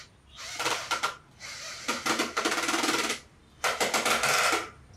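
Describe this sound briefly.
Cordless drill-driver with a socket bit running in short bursts on bolts on a small sprayer engine: two brief blips.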